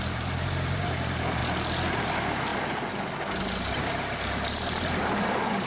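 Zetor tractor's diesel engine running as the tractor drives across a muddy course. The engine note eases a little just past halfway, then picks up again.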